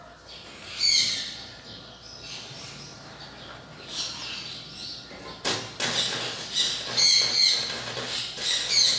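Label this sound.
arc welder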